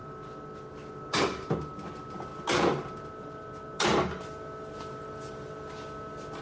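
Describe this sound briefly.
Jars, bottles and plastic bins knocking and clattering as they are taken off a refrigerator's door shelves.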